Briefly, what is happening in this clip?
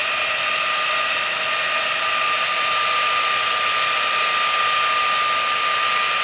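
3M Dynamic Mixing System (DMS) pneumatic seam-sealer applicator running steadily, a hissing whine with one clear steady pitch, as it mixes two-part 8308 heavy-bodied seam sealer and pushes it out through the nozzle.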